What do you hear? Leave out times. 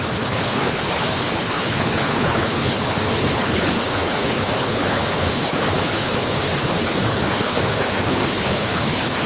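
Steady rain hissing, with no separate drops or knocks standing out.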